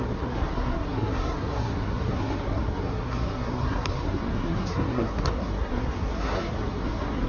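Ambience of a busy railway station concourse, heard while walking through it: a steady low rumble of the hall with indistinct voices and a few sharp clicks scattered through.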